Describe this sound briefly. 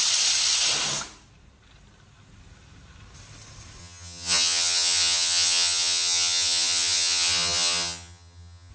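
Aluminium pressure cooker on a gas flame venting steam through its weight valve.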